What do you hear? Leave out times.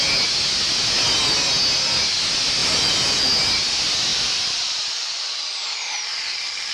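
Handheld angle grinder grinding a 52100 bearing-steel parang blade: a loud, steady hiss of the abrasive disc on the steel.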